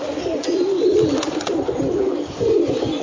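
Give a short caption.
A flock of domestic high-flyer pigeons cooing, many birds at once, their overlapping coos forming a steady, continuous warble.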